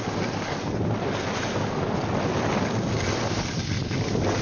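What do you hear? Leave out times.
Wind buffeting the microphone of a camera carried by a downhill skier, mixed with the hiss of skis sliding over snow: a loud, steady rushing that dips slightly now and then.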